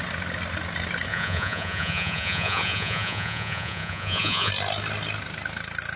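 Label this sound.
tractor engine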